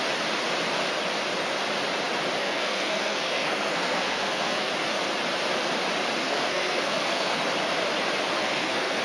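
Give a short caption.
Steady rushing of whitewater pouring through the Eisbach river's standing surf wave.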